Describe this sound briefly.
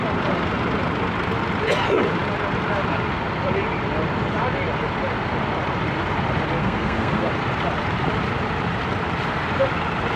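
Engines of a procession of vintage tractors running at low speed as they move off in a line.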